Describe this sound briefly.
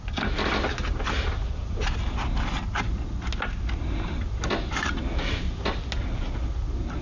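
Small metallic clicks, clinks and rattles of a replacement ignition coil, its wire terminals and the cap hardware being handled and pushed into place in an HEI distributor cap.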